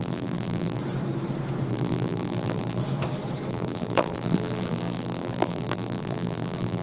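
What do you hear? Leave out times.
A few sharp, isolated metal clicks from a spanner working the bleeder valve on a motorcycle's rear brake caliper, over a steady low hum.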